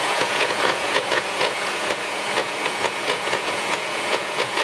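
A 300-watt electric hand mixer running steadily on its lowest speed, its twin beaters whisking egg whites to a froth, with a light rapid ticking over the motor's hum.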